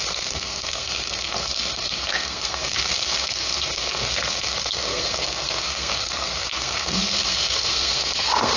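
Hot oil in a frying pan sizzling and crackling as floured potato wedges are dropped in to deep-fry alongside a piece of battered fish. The sizzle grows louder about two and a half seconds in, as more wedges go into the oil.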